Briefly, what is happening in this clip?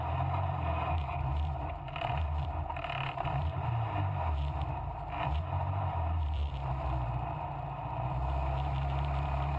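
Mallock Mk8B racing car's engine running hard at race speed.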